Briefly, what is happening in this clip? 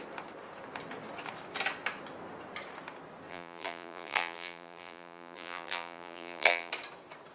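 Hands fitting a Crud RoadRacer Mk3 plastic mudguard to a bicycle's front fork.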